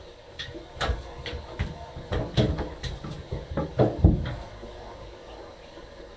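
A cat scrabbling in an empty bathtub: a quick, uneven run of a dozen or so clicks and knocks of paws and claws on the tub's hard surface, the loudest thump a little past the middle, then it stops.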